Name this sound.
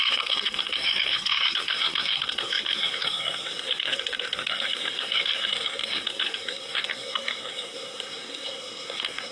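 underwater camera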